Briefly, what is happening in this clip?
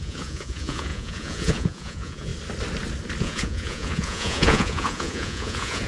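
Footsteps on a muddy, grassy slope.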